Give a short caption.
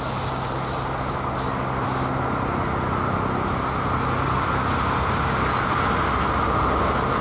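Insects chirping steadily in the grass, a high even trill.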